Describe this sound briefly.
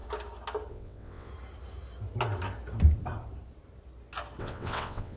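Irregular knocks, scrapes and rattles as a man works by hand up in a ceiling access hatch.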